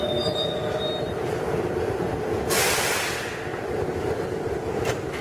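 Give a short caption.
Siemens-propulsion R160B subway train pulling into the station and braking to a stop.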